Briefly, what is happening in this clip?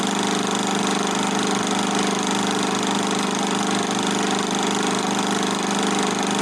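A film projector running: a steady mechanical hum and whir with several fixed tones and no change in pitch or level.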